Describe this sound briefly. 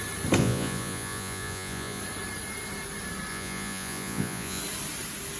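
Steady machinery and ventilation noise of a factory hall.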